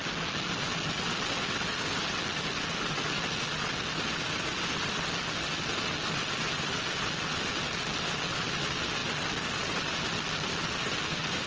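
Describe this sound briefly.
Cessna 172N's four-cylinder Lycoming engine and propeller running steadily in flight, heard from outside the airframe with a strong, even rush of airflow over the microphone.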